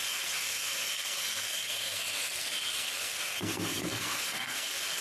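Oil sizzling steadily in a karahi as tomatoes, browned onions and freshly added whole spices (bay leaves, cloves, cardamom) fry in it.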